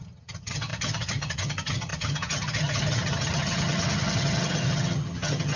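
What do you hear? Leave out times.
V8 engine running on open headers with no mufflers, just after being started, while its carburetor is worked by hand.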